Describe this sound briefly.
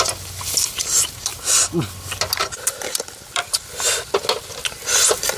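Metal tongs clicking and tapping against a steel tray and eggshells as eggs are handled, many short sharp clicks with brief rustling between them.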